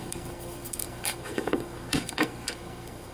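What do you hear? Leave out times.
Flush-cut diagonal cutters snipping off excess wire leads sticking through a soldered circuit board, a sharp click with each cut, about six cuts at irregular intervals.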